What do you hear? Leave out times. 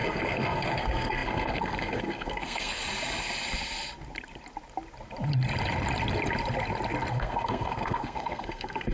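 Scuba diver breathing through a regulator, heard underwater: about four slow breaths, each a short high hiss of air drawn through the regulator and a longer rumbling, gurgling rush of exhaled bubbles.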